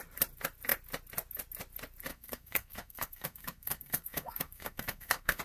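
Deck of tarot cards being shuffled in the hands: a steady run of quick card clicks, about six a second.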